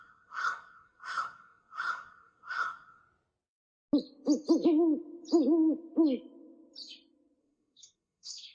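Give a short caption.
Gibbon hooting.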